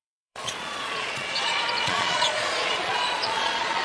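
After half a second of dead silence at an edit, basketball game sound in an arena: a basketball bouncing on the hardwood court over steady crowd noise, with short high squeaks scattered through it.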